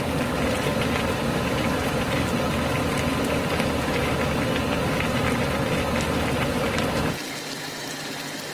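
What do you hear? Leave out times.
Cutlassfish and radish braise simmering in an earthenware pot, a steady bubbling hiss.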